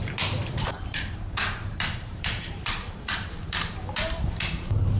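Oyster shells being smashed to bait the water: a sharp knock about twice a second, about a dozen in all, stopping near the end. A low steady hum comes up as the knocking stops.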